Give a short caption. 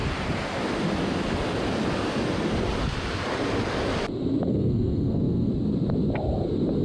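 Waterfall crashing into a pool close by: a loud, steady rush of falling water.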